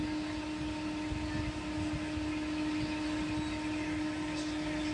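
A steady machine hum: one constant low tone held over a low rumble, without change.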